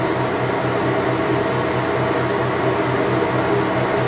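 Steady background hiss with a low pulsing hum: the room's noise floor, with no distinct sound event.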